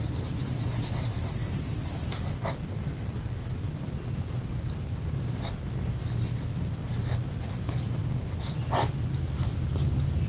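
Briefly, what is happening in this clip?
Pencil sketching on paper: faint scratchy strokes in short bursts and quick clusters, with pauses between, over a faint low hum.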